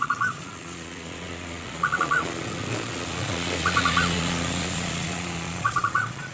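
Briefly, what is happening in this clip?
Zebra dove (perkutut) cooing.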